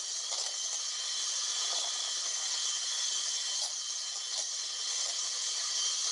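Electric hand mixer running steadily at high speed, its beaters whisking cake batter in a bowl.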